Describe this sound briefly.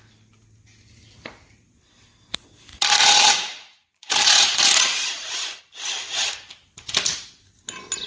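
Cordless impact wrench hammering in several bursts.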